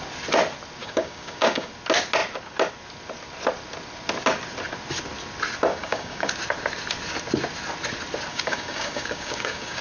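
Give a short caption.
Irregular sharp clicks and ticks of a Torx screwdriver working a screw out of the brew group mounting inside a Jura espresso machine, metal tool on screw and plastic housing.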